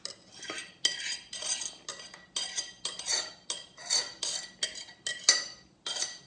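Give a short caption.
Kitchen utensils working food: a spatula scraping chopped food off a plate and cutting board into a plastic bowl.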